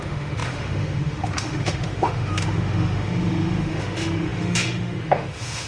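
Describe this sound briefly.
Metal ladle scooping gulab jamuns out of sugar syrup: the syrup sloshing and dripping.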